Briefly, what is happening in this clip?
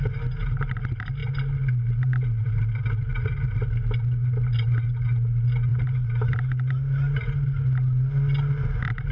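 Offroad race car engine running hard and steady, heard from inside the stripped cabin, its pitch wavering slightly with the throttle. Mud and grit patter and clatter against the body and windscreen throughout.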